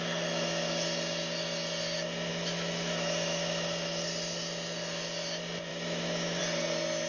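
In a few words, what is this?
belt sander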